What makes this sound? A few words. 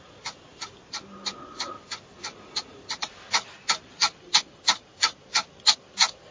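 clock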